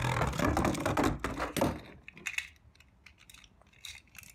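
A Beyblade Burst spinning top whirling and rattling on the hard plastic floor of a Beystadium, a dense clatter of small clicks that dies away about two seconds in. A few scattered plastic clicks follow.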